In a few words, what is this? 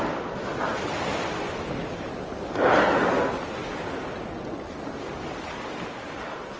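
whale blow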